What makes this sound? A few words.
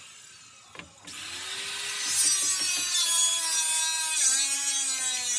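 power saw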